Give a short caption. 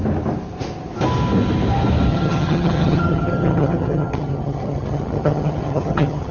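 Tokyu 3000 series electric train running, heard from inside the car.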